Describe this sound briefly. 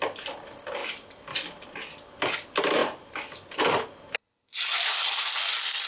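Pieces of chicken thigh searing in hot oil in a frying pan.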